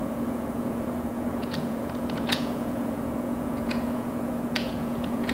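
Computer mouse and keyboard clicking: about ten short, irregular clicks over a steady low hum.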